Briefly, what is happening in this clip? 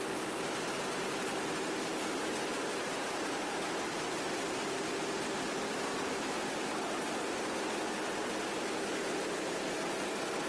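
Food-processing conveyor line running steadily: machinery hum with a wavering low-mid tone over a dense, even hiss.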